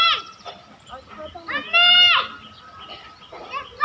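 Two short, high-pitched vocal calls, one at the start and one about two seconds in, each falling in pitch at its end, with a faint steady high tone underneath.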